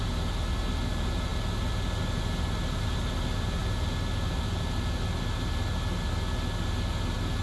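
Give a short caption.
Helicopter in flight, heard from inside the cabin: a loud, steady deep drone of turbine engine and rotor, with a thin high whine running through it.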